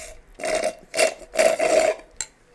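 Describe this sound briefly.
A thick smoothie being slurped through a straw.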